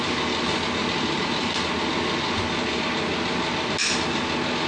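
Steady hum and hiss of a ventilation fan, with one short sharp click about four seconds in.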